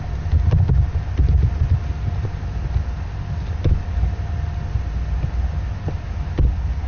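Scattered sharp clicks of computer keyboard keys and a mouse over a steady low hum with a faint steady tone.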